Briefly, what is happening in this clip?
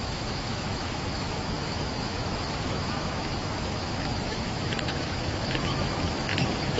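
Steady high-pitched drone of insects in the field and woods.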